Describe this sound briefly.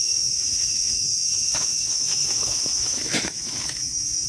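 Steady, high-pitched chorus of insects shrilling without a break, with a few short rustles of dry leaf litter being handled.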